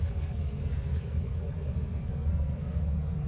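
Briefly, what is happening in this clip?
Steady low rumble of vehicle engines as cars drive over the railroad crossing.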